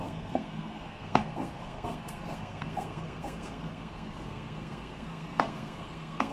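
Tailor's scissors cutting through fabric: a few sharp snips of the blades, spaced out, over a steady low hum.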